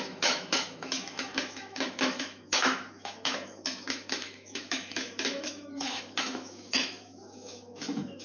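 Eggs being beaten by hand in a small stainless-steel bowl: quick clinks of the utensil against the metal bowl, about three a second, thinning out to a few scattered clinks near the end.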